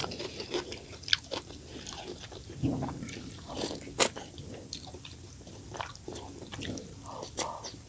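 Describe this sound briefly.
Close-miked chewing and wet mouth sounds of a person eating rice and fish curry by hand: a steady irregular run of short smacking and sticky clicks, with the squish of fingers mixing rice into curry.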